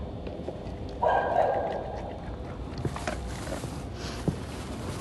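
A dog barks once about a second in, followed by rustling and a few light clicks.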